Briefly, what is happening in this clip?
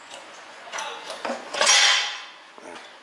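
Repeated metallic clicks, clinks and knocks of a wrench and steel parts being handled on a steering knuckle in a workshop press, while the wheel hub is being pressed out to get at the wheel bearing.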